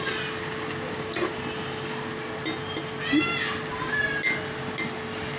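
A steel spoon stirring and scraping spiced mutton masala frying in an aluminium pressure cooker, knocking against the pot every second or so over a faint steady sizzle. A short squeaky chirp is heard about three seconds in.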